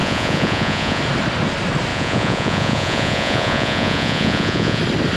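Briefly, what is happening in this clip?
Steady road noise of a motorcycle ride in city traffic: the bike's engine running and passing vehicles, with little change in level.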